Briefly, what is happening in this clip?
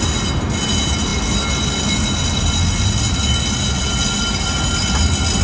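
TriMet MAX light-rail train rounding a street curve.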